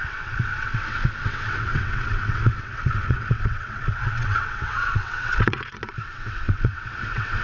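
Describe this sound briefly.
Ride noise on an electric Honda CRF250R conversion crossing rough grassy ground: uneven rumble and buffeting, with a steady high whine and no engine note.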